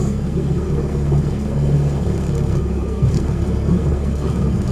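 Outboard motor of an inflatable boat running steadily under way, a continuous low drone.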